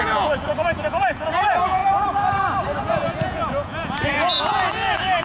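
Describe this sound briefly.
Several players shouting and calling out during play on a football pitch, their voices overlapping with no clear words.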